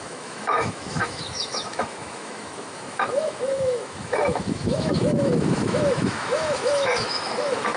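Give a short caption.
A few sharp metal clinks from hand work with tools on a tractor engine.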